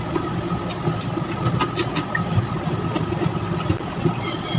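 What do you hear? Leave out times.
Close-miked eating sounds: chewing and lip smacking with scattered sharp clicks as a woman eats by hand, over a faint steady hum.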